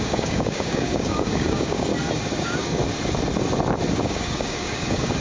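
Motorboat engine running steadily under a loud, even noise, with wind buffeting the microphone.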